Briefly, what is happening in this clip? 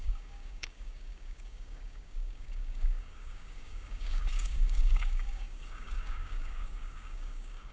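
Mountain bike descending rough forest singletrack at speed. Wind buffets the bike-mounted camera's microphone in a steady rumble, under scattered knocks and rattles from the bike over the bumpy ground.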